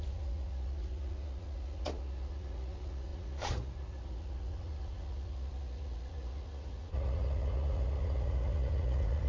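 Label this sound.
truck engine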